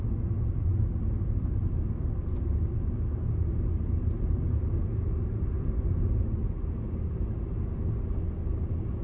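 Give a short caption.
A moving car heard from inside: a steady low rumble of road and engine noise at cruising speed.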